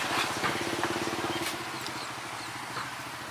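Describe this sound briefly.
A motor vehicle passing.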